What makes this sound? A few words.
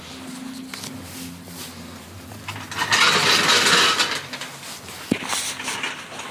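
footsteps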